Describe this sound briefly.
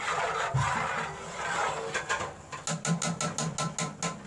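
A metal utensil stirs watery bajra khichdi in a large aluminium pot, scraping against the pot.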